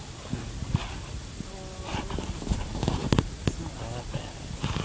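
Low steady rumble inside a slow-moving car's cabin, with short non-word vocal sounds and a few sharp knocks about halfway through.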